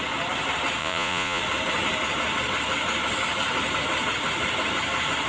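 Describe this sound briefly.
Diesel engine running steadily at low revs, an even drone, while ballast hopper wagons move slowly along the track.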